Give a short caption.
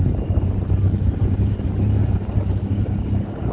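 CFMoto CForce ATV engine running at a steady cruising pace, a steady low drone heard from the rider's seat as the quad rolls along a dirt trail.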